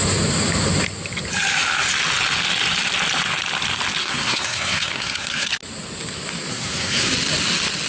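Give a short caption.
A steady crackling, sizzling hiss, cut into several short clips that change abruptly, with a few sharp clicks and knocks.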